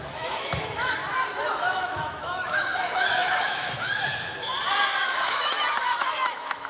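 A volleyball rally on a hardwood gym court: sharp knocks of the ball being hit and landing, the loudest about half a second in, under players and spectators calling out, echoing in a large gym.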